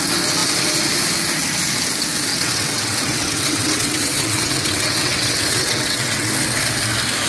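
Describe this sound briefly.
Märklin H0 model V 200 diesel locomotive and its passenger coaches running on the layout's track: a steady whirr and rumble of motor and wheels with a constant hiss.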